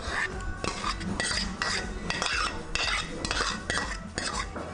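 A spoon scraping and knocking against an earthenware dish as thick, wet tapioca mash is spooned into it, in repeated strokes about two a second.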